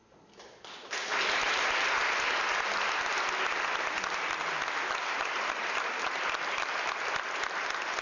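A faint lingering chord fades, then audience applause breaks out about half a second in and goes on steadily.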